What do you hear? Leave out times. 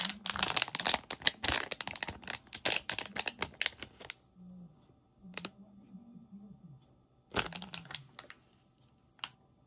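A plastic foil blind bag crinkling as it is handled, with scattered sharp clicks and taps.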